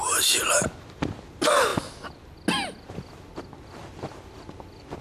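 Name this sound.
cough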